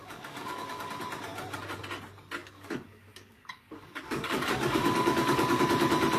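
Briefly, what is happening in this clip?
A few scattered clicks.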